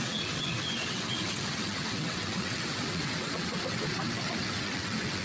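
A rooster giving a few soft, short clucks about three and a half to four and a half seconds in, over steady background hiss.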